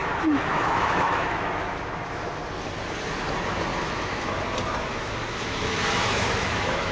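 Steady street traffic noise heard from inside a parked car, swelling briefly about six seconds in. A brief squeak a little under half a second in is the loudest moment.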